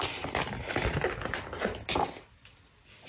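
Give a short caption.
Paper sticker sheets crinkling and rustling as they are handled and flexed, with stickers peeled off their backing in short crackly tears. The sounds come in several bursts with brief pauses between them.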